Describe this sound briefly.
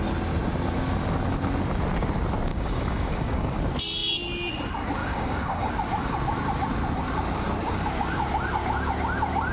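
Riding noise from a two-wheeler moving through city traffic: steady wind rumble on the microphone with passing vehicles, broken by a few brief horn toots.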